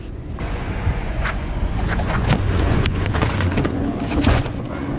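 Steady low rumble of a car heard inside the cabin, with a string of knocks and scrapes from a cardboard box being handled on the seat.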